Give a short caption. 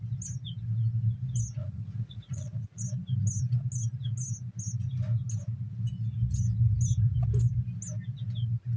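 Sparrow nestlings cheeping to beg.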